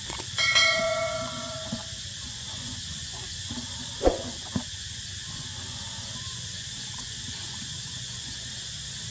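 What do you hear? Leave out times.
Steady, high-pitched drone of forest insects, broken by a few sharp snaps or knocks.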